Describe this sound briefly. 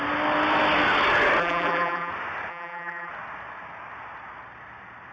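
A car going fast past the camera.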